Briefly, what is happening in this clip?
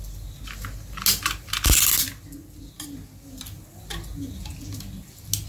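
Snap-off utility knife's blade being slid out.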